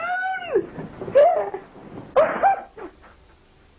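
A high-pitched wailing cry that rises and falls for about a second, then three short whimpering yelps.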